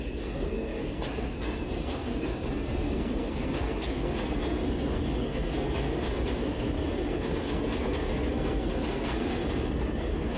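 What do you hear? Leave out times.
R142 subway train running over the elevated steel structure and pulling away, its wheels clicking over rail joints.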